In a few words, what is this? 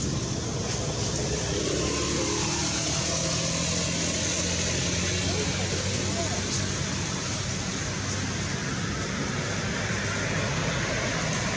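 traffic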